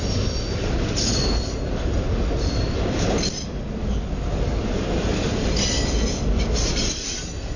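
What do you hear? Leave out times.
Intermodal freight train's loaded well cars rolling past close by: a steady low rumble with high wheel squeal coming and going, and a few short knocks.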